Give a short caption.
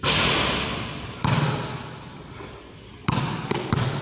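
A basketball bouncing on a hard court floor and hitting the hoop, about a dozen irregular thuds. Each thud has a ringing echo under the large covered court's roof.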